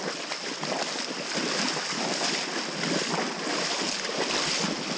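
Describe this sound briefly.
Fast-flowing mountain river rushing steadily over its stony bed.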